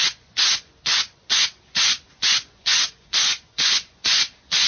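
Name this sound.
spray can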